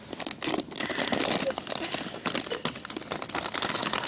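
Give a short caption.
Crinkly plastic snack bag of Cheetos Puffs rustling and crackling as a small hand rummages in it.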